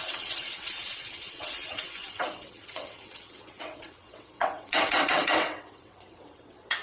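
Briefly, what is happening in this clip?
Curry sizzling in a hot pan as water is poured in.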